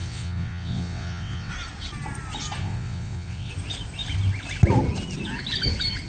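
A single sharp thud of a boot kicking an Australian rules football about four seconds in. Birds chirp and call faintly throughout.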